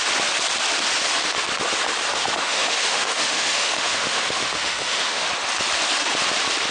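Gloved hand mixing whole thawed krill in a plastic bait bucket, a wet crackling and squelching played at three times speed so it runs together into a dense stream of fine clicks.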